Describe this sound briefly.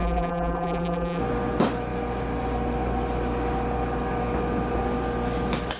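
Spice shaker being shaken over a raw chicken in a slow cooker.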